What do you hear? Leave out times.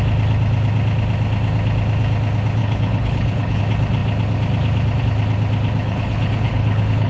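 A small fishing boat's engine runs steadily at trolling speed, a constant low hum with no change in pitch.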